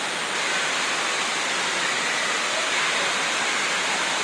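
Steady rushing of water on a FlowRider simulated-wave ride, a thin sheet of water pumped at high speed up the ride's slope and breaking into white foam at the crest.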